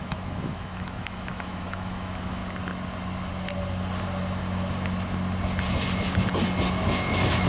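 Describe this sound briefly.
Slovenian Railways class 713 diesel multiple unit pulling away and approaching, its diesel engines running with a steady low drone that grows louder.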